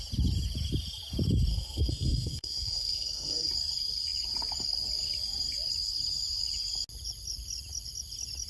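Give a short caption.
A chorus of insects chirring and trilling steadily, its pattern changing abruptly several times.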